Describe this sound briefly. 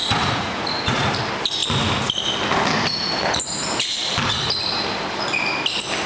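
Basketball bouncing on a gym floor and sneakers squeaking as players run and cut, many short sharp squeaks and thuds throughout, in a reverberant hall.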